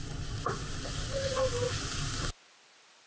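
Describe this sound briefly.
Chopped octopus, Japanese leek and maitake mushroom sizzling in rice oil in a frying pan, with a couple of light knocks.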